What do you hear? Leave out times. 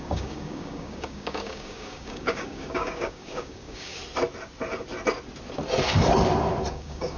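Small metal crack clamps with brass thumbscrews being handled on a cello's wooden back: many light clicks, taps and scrapes as they are set in place and screwed tight.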